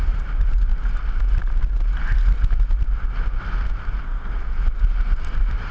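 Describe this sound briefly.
Wind rushing over a helmet-mounted camera microphone as a downhill mountain bike runs fast down a dirt trail. Steady tyre noise on the dirt, with scattered clicks and knocks from the bike over rough ground.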